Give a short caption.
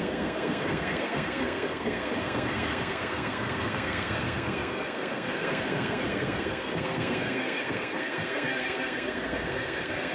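Freight train of tank cars rolling past close by: steel wheels rumbling and clattering over the rails, swelling and easing as the cars go by, with a thin high squeal from the wheels.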